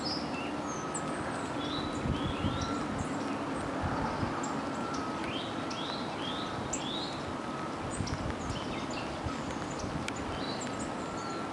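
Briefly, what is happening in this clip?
Several songbirds calling, a stream of short high chirps and quick downward-sliding notes, over a steady hiss of rain.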